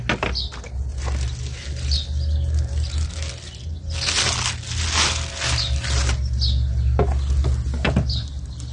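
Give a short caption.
Cardboard boxes handled during unpacking: irregular knocks, scrapes and rustling of cardboard, with a few louder bursts of rustling and flap noise.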